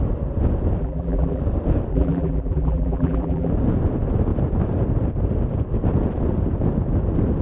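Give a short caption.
Wind rushing over the microphone on a moving Yamaha XMAX 300 scooter, with the scooter's single-cylinder engine running steadily underneath.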